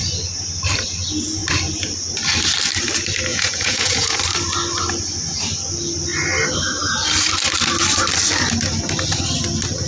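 Paper and crumpled aluminium foil crinkling and rustling as paper is handled against a foil-lined reflector dish, in two louder spells about two and a half and seven and a half seconds in.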